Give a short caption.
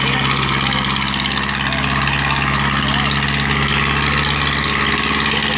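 Farmtrac 6055 tractor's diesel engine running steadily under load as it pulls two disc harrows through tilled soil.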